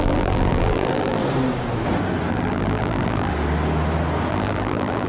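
A car engine running on the street, with a steady low hum over a constant rushing background noise.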